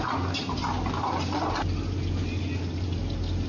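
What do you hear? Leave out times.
A metal ladle scraping and clanking in an iron kadai as food is stir-fried, with sizzling, over a steady low hum.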